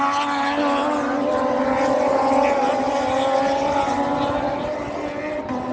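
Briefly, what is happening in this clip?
Race motorcycle engines running at high revs around the circuit.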